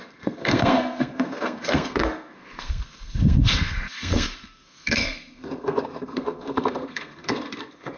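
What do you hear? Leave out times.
Workshop handling noises: irregular clicks, knocks and rattles of hand tools and parts being handled while a motorcycle is taken apart.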